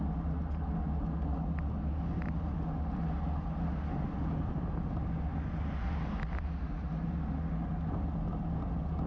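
Wind and road noise on a bike-mounted camera riding at about 22 mph: a steady low rumble with a few light clicks, one sharper click about six and a half seconds in.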